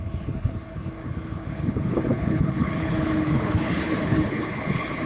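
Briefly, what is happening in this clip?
Freight train hauled by an SBB Cargo Class 189 electric locomotive passing close by, with wheels knocking over the rail joints.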